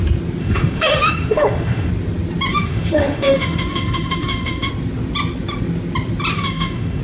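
Squeaky plush dog toy squeaking in quick runs of short, high squeaks, about three or four a second, as a golden doodle puppy bites at it.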